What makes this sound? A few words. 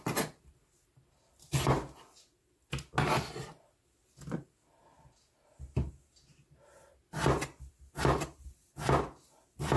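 knife chopping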